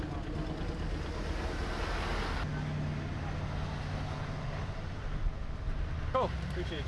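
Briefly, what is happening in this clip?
Low, steady engine rumble of a pickup truck rolling slowly, heard from inside the cab, with short bits of voices now and then.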